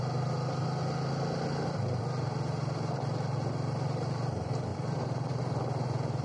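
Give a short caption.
Yamaha motorcycle engine running steadily while being ridden, heard from the rider's seat as a constant low drone with road noise.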